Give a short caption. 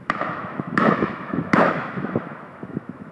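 Several shotgun shots from guns on a driven game shoot, about five clear reports in two groups, each trailing off in an echo, with fainter distant shots between them.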